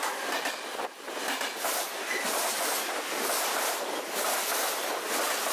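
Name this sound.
freight train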